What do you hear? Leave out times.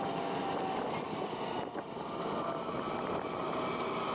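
Wheel loader's diesel engine running steadily as the machine drives over rough dirt with a wrecked car raised in its bucket.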